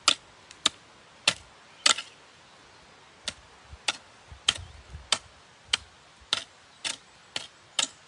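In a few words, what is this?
chopping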